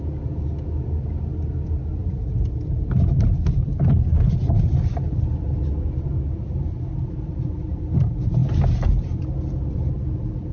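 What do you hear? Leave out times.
Car cabin road noise: the steady low rumble of a car driving slowly along city streets, heard from inside.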